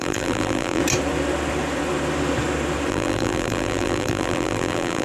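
Small, sharp metallic clicks from a lock pick working the spool pins of a Securit five-pin euro cylinder under top tension: a few scattered clicks, the loudest about half a second in and another at the very end. A steady background hum runs underneath.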